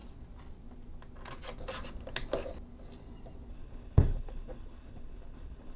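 A screwdriver and a Troy Industries QD sling mount being handled and fitted onto an AR-15's Picatinny quad rail: scattered small clicks and scrapes, with one dull thump about three and a half seconds in.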